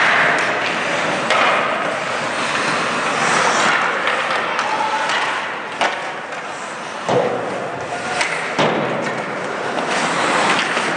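Ice hockey skates scraping and carving on rink ice, with several sharp knocks from sticks, puck and boards.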